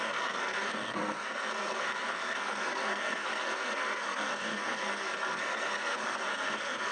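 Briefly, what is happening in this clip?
P-SB7 spirit box sweeping radio stations in reverse sweep, played through stereo speakers: a steady hiss of radio static at an even level, with two brief faint clicks.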